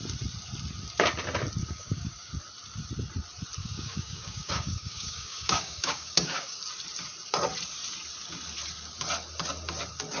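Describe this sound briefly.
Sliced beef frying in chili spice paste in a pan, sizzling while a spatula stirs and scrapes it, with frequent sharp knocks of the spatula against the pan.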